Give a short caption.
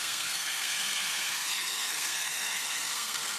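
Steady, loud hiss of an aerosol can of Würth expanding foam discharging.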